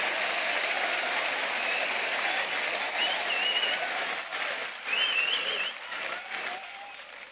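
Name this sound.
applause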